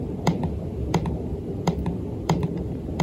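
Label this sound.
remote control buttons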